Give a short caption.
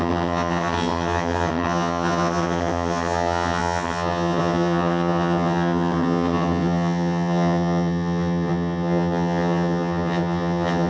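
Oval-track race car engine heard from inside the car.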